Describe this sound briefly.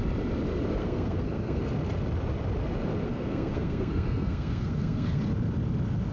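Wind buffeting the microphone of a camera held out on a moving motorbike.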